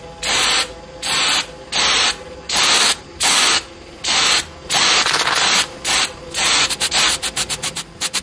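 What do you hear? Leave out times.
Aerosol spray-paint can hissing in short bursts as the cast-iron coin bank parts are coated.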